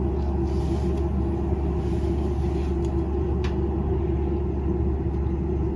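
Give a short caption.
Steady low background hum, unchanging throughout, with a few faint soft ticks.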